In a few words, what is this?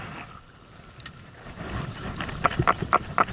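fishing reel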